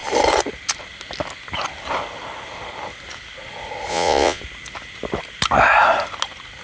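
A person slurping hot hotpot broth from a stainless steel bowl: about five loud slurps and swallows, a second or two apart, the strongest about five and a half seconds in.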